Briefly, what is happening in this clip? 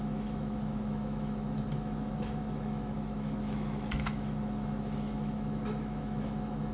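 A few scattered clicks of a computer keyboard and mouse.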